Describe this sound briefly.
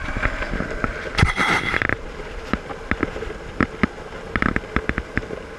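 Longboard's urethane wheels rolling steadily on a concrete path.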